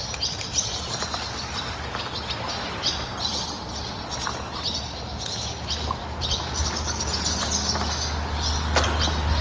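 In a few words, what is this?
bird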